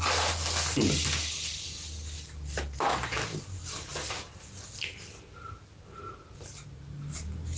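Album packaging being handled and leafed through: rustling of paper and sleeves with a few sharp clicks, the loudest about three seconds in, over a low steady hum.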